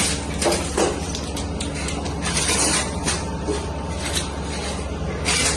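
Packing tape being peeled off a refrigerator door in short rasps, with a sharp knock about half a second in.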